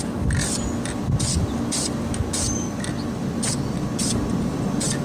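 Aerosol spray-paint can spraying in short, faint hissing bursts, about a dozen of them, each lasting a fraction of a second.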